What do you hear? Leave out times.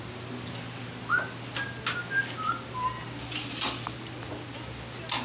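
Someone whistles a few short notes that step downward, over a steady low electrical hum. Clicks and a brief clatter follow as the atlas orthogonal adjusting instrument is handled and positioned, ending in one sharp click.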